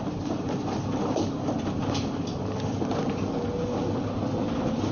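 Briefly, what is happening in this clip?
Mercedes Sprinter minibus on the move, heard from inside the cabin: a steady rumble of engine and road with scattered rattles and knocks.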